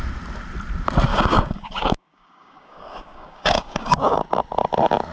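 Wind rumbling on the microphone and water moving around a person wading in a lagoon. The sound cuts off abruptly a little over one and a half seconds in, then comes back quieter with a few sharp splashes and knocks from the hand in the water.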